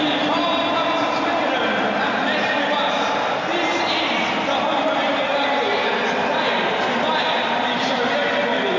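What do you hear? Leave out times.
Stadium crowd of rugby supporters: many voices talking and shouting at once, a steady din.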